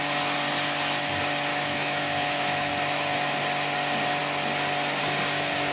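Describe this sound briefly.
StarQ W3 electric pressure washer running, its high-pressure water jet hissing against a car's body panels over the steady hum of the motor and pump.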